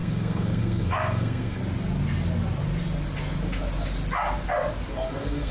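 Crickets chirping in a fast, steady, high trill. A few short scratchy strokes of a marker on a whiteboard come about half a second in and twice near the end.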